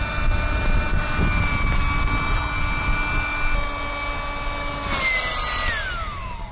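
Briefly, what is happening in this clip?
A small electric motor whirring steadily.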